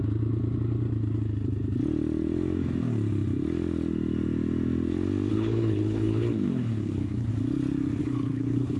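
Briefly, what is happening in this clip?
The 140cc YX single-cylinder four-stroke engine of a pit bike being ridden off-road, its revs rising and falling continually.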